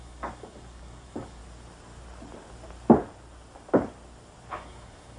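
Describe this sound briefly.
About half a dozen soft, scattered knocks and thuds.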